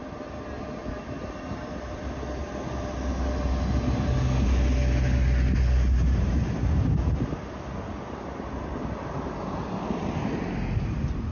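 A motor vehicle passing by: a low engine note and a hiss swell to a peak about five and a half seconds in, then fade as the pitch falls.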